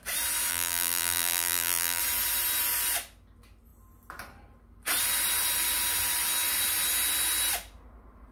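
Cordless drill-driver running, a short burst first and then two steady runs of about three seconds each with a quiet gap between, driving out the bolts of a steel plate on a milling machine column.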